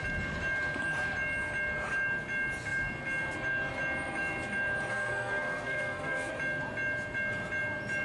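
Railroad grade-crossing warning bell ringing steadily with a pulsing beat about twice a second, with the gates down, over the low rumble of an approaching freight train.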